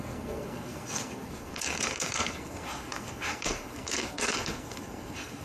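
A run of small crackling, crinkling clicks as a toddler handles and eats a snack, over quiet room tone, from about one and a half seconds in until shortly before the end.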